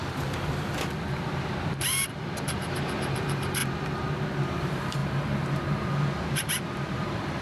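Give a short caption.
Cummins ISL9 diesel engine of a 2011 New Flyer D40LFR city bus idling with a steady low hum, heard from inside the bus. Over it come a few clusters of short, sharp high clicks.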